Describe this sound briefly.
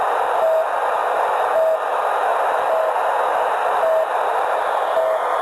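Shortwave radio receiving the Russian military station "The Pip" (S30) on 3756 kHz with a strong signal.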